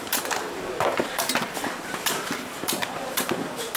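Coconuts being chopped with a heavy knife: a run of sharp, uneven knocks, two or three a second.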